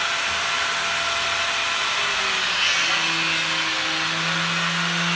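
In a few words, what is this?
angle grinder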